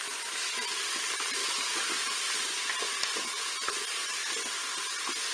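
Beef chunks and onions sizzling in hot oil in the bowl of a Cookeo electric multicooker on its browning setting. A wooden spoon stirs them and knocks lightly against the bowl a few times.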